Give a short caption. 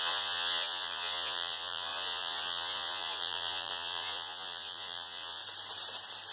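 Batter-coated papadam (pappada vada) deep-frying in hot oil: steady sizzling and crackling.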